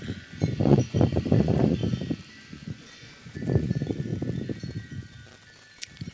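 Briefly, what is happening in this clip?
Wind buffeting the phone's microphone in irregular low rumbling gusts, with a wind chime ringing faintly, several high tones overlapping and lingering.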